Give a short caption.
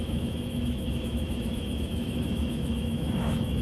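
Steady night-time insect chirring, a constant high tone with fast fine ticking, over a low rumble.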